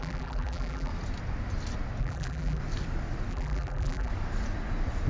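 Steady low rumble of outdoor ambience on a cruise ship's open deck, with light footsteps ticking about twice a second as someone walks.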